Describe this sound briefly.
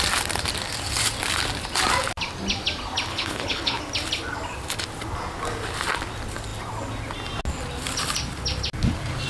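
Footsteps crunching on dry leaves and rustling through undergrowth as fallen drumstick pods are gathered from the ground.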